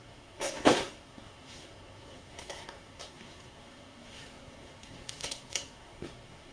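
Endive leaves being pulled off and handled: two crisp rustling snaps about half a second in, then scattered light clicks and rustles.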